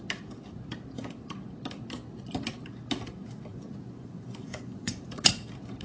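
A spoon stirring a drink in a plastic measuring jug, clicking against the sides in irregular light knocks, with one louder knock near the end.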